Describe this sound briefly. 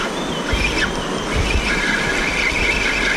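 Running stream water with wildlife calls: a few quick chirps.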